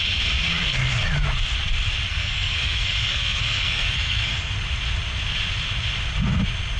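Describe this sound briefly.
Wind rushing past a paraglider's camera microphone in flight: a low buffeting rumble under a steady hiss of air.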